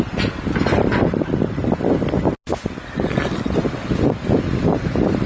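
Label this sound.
wind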